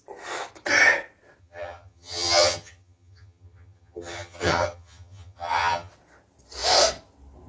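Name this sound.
breathing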